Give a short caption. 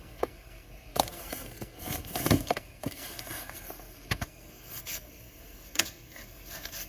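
Irregular clicks, knocks and rustles of close handling over a steady low hum.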